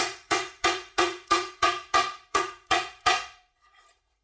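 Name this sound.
hammer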